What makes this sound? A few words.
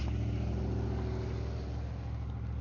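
car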